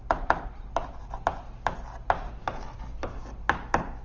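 Chalk writing on a blackboard: an irregular run of sharp taps and short scrapes as each stroke of an equation goes down, about three a second.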